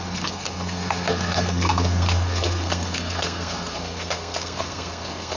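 Raccoons chewing dry kibble and sunflower seeds: an irregular scatter of small sharp crunches and clicks over a steady low hum.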